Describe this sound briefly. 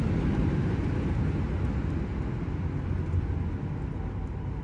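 Cabin noise of a Boeing 737-800 taxiing: a steady low rumble from its CFM56 engines at idle and the wheels rolling on the taxiway.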